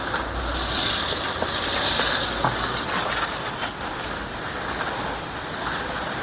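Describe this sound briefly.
Water spraying from a plastic watering can's rose onto soil and plant leaves: a steady hiss of falling water.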